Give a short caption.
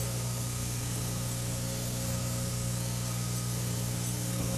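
Steady electrical mains hum with an even hiss over it, the background noise of an old analog video recording; no other sound stands out.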